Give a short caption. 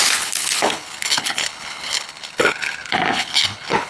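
Clear plastic wrap being pulled, torn and crumpled off a stack of MDF panels, crinkling in irregular handfuls.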